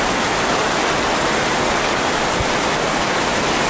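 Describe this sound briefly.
Heavy rain falling steadily.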